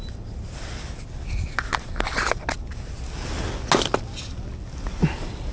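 Small plastic jar of yellow bait balls being opened and handled: scattered light clicks and rustles, with one sharp click about three and a half seconds in.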